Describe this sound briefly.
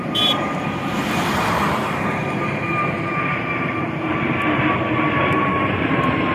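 Jet engines of a climbing Airbus A320-family airliner, a roar that grows louder as it comes overhead.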